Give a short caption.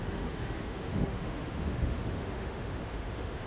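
Steady medium-intensity rain hissing.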